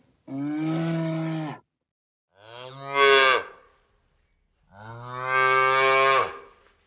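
A calf mooing: three drawn-out bawls with pauses between, the second rising in pitch and the loudest.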